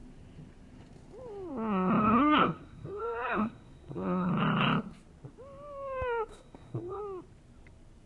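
A run of about five animal-like cries, each rising and falling in pitch. Two of them are longer and rougher than the rest.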